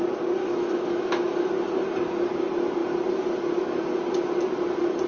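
A steady electrical hum with a few sharp ticks scattered through it, the clearest about a second in, as a circuit board's pins sit in a pot of molten lead-free solder.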